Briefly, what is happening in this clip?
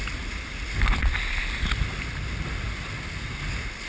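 Water rushing and splashing along the hull of a Tempo Scow sailboat moving fast under sail, with wind rumbling on the microphone.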